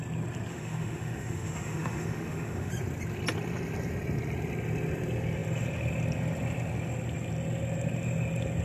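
A boat motor running with a steady low drone, growing gradually louder, with a faint whine that rises slowly in pitch.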